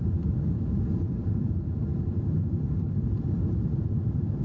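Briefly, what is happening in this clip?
Steady low cabin roar of a Boeing 777-200's twin jet engines and the airflow over the fuselage, heard inside the cabin during the climb after takeoff.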